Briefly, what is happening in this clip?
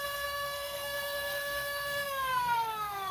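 The Nerf Stryfe's flywheel motors (MTB Neo Rhino motors driving Hooligan flywheels) are revved to full speed, giving a steady high whine.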